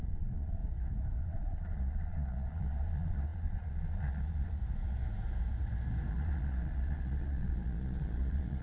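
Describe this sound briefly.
Racing semi-trucks' diesel engines running hard around the oval, a steady drone of several engine pitches.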